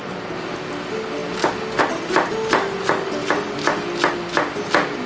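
Knife chopping a celery stalk on a plastic cutting board: a steady run of sharp knocks, a little under three a second, starting about one and a half seconds in.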